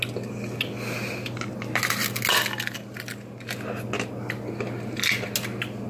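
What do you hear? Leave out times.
A clear plastic container of frozen ice being handled and worked at, with irregular clicks, cracks and crunches of ice against plastic and of ice being bitten and chewed.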